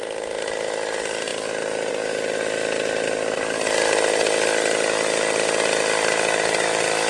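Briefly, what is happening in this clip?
Two-stroke chainsaw cutting into a pine trunk during a felling cut.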